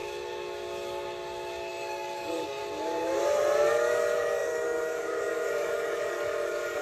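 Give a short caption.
Several steam locomotive whistles blowing together in overlapping chords of different pitches over a steady steam hiss, each sliding in pitch as it opens or closes.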